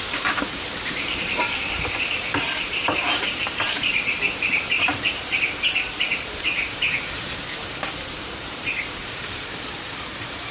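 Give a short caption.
Hands swishing and rubbing leafy greens in a plastic basin of water, with small splashes and knocks.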